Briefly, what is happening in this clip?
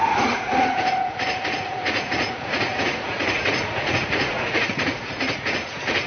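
WAP7 electric locomotive hauling a Rajdhani Express at about 130 km/h, sounding a long two-tone horn as it approaches. The horn's pitch drops as the locomotive passes.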